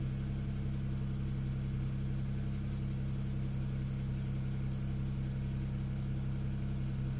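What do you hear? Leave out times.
BMW 335i's twin-turbo N54 inline-six, cold, running through catless downpipes and the stock exhaust with the exhaust flap held open.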